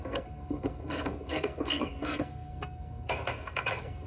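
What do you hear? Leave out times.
Hand ratchet clicking in quick runs as bolts are snugged down through rubber isolators.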